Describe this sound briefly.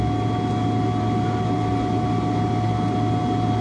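Steady cabin noise inside a Boeing 777-300ER taxiing with its GE90 engines at idle: a low hum under several steady whining tones.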